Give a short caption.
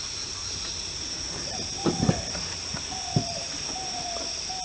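Forest ambience: a steady high-pitched insect drone.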